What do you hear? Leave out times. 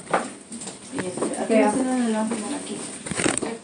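Baseball cards being flipped through by hand, giving light clicks and rustles.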